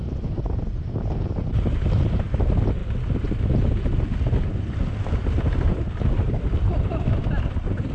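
Steady wind rush on the microphone over the running single-cylinder engine of a KTM 390 Adventure motorcycle riding along a dirt track.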